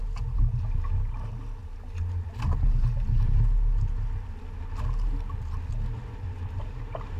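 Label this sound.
boat water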